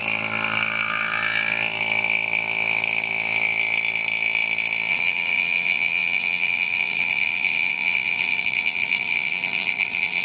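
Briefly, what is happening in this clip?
A few light knocks and clicks of handling.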